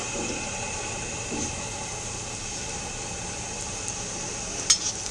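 Sliced onions frying in hot oil in a large iron kadhai, a steady sizzle, at the stage of being taken to a light red. Near the end a perforated steel skimmer starts knocking and scraping against the pan.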